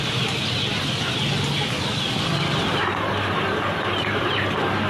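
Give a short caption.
Outdoor ambience: a steady high hiss with scattered short, faint bird calls, among them hens clucking.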